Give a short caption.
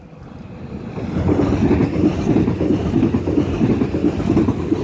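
Bombardier Talent 2 (class 442) electric multiple unit passing close by, growing louder as it approaches.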